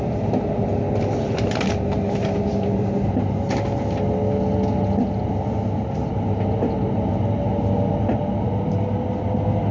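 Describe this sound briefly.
Hokuriku Shinkansen train (E7/W7 series) running at speed, heard from inside the passenger car: a steady rumble and hum, with faint whining tones that slowly drift in pitch and a few light clicks.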